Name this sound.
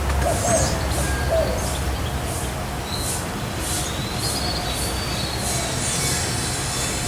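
birds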